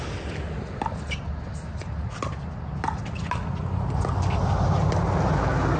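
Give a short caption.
Pickleball paddles striking a hard plastic ball in a doubles rally: sharp pops at irregular intervals, about ten in all, some in quick pairs. A steady low rumble runs underneath.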